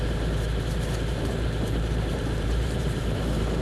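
Rigid inflatable boat's engine running steadily under way, a constant low drone mixed with the rush of wind and water.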